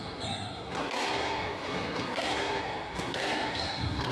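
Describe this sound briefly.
Squash rally.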